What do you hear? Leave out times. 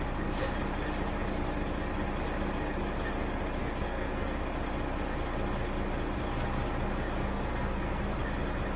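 Kenworth tri-axle dump truck's diesel engine running steadily, heard close to its exhaust stack, while the truck tips a load of dirt from its raised dump body.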